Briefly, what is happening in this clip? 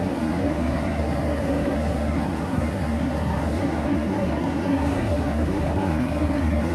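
Diesel locomotive engine running with a steady, even drone and low rumble as the train approaches.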